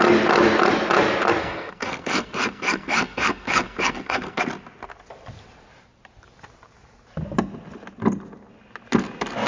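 Cordless driver sinking screws into a wooden window frame in several bursts, each a rapid rattle of about five clicks a second. There is a pause in the middle.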